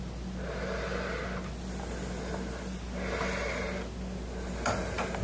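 A person breathing heavily, two long breaths, then a sharp knock about four and a half seconds in followed by a few softer clicks.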